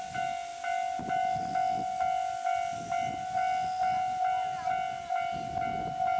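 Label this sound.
crossing bell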